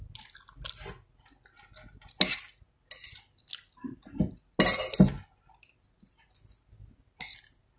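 A person eating dry-style instant noodles close to the microphone: slurping strands in and chewing. A few louder bursts come through, the loudest about halfway through.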